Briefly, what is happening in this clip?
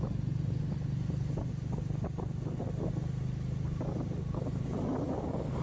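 Small motorcycle's engine running steadily at cruising speed as the bike rides along, with a constant low hum and gusty wind rushing over the microphone.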